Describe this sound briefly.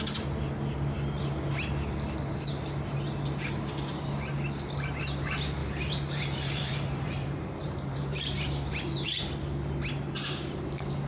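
Red-rumped swallows calling, short high chirps and twitters in scattered bursts. Under them runs a steady low hum and a thin, steady high-pitched whine.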